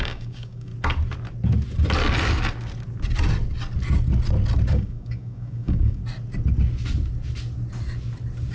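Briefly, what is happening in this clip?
Wooden boards knocking and clattering as they are handled.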